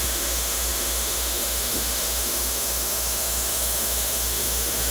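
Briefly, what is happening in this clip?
Diesel engine of a 2015 Doosan 185 CFM portable air compressor running steadily.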